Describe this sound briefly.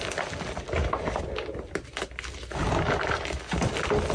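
Hands crushing and crumbling chunks of gym chalk: irregular crunching with sharp crackles and snaps.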